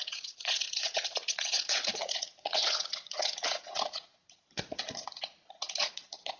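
Foil Pokémon TCG booster pack wrapper crinkling and crackling as it is handled and torn open by hand. It comes in dense spurts with a few short pauses.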